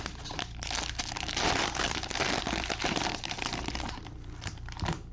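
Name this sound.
plastic wrapper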